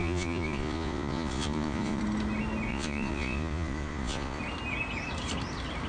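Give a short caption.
A rotary payphone dial being wound round and let spin back, digit after digit.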